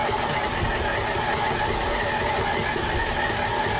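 KitchenAid stand mixer's motor running steadily, its flat beater churning thick peanut butter cookie dough in a stainless steel bowl.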